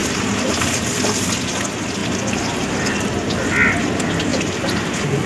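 Sliced onions sizzling steadily in hot oil in a steel kadai, frying for beresta (crisp-fried onions for biryani).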